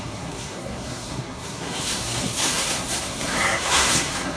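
Warehouse background noise: a steady low rumble with soft scuffs and rustles as someone walks, and a brief faint high beep about three and a half seconds in.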